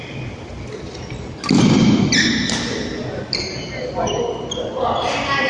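A badminton racket strikes a shuttlecock with one loud smack about one and a half seconds in, echoing around the sports hall, followed by a few short high squeaks or pings. Voices are heard near the end.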